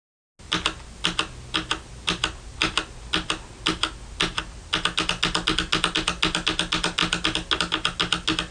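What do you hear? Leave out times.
Typing on a Tecware Phantom RGB mechanical keyboard with Outemu red linear switches.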